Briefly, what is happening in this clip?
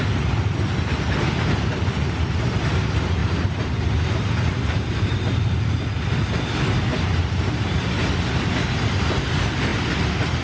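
Long freight train of flatcars rolling past close by: a steady, loud rumble of steel wheels on the rails.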